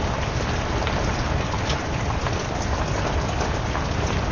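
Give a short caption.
Heavy rain falling steadily: a dense, even hiss of drops with scattered sharper drop hits.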